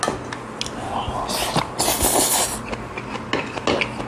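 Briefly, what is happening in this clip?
Close-up eating sounds.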